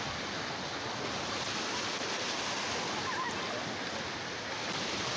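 Small waves of the Sea of Azov washing onto the shore: a steady wash of surf that swells a little about one and a half seconds in.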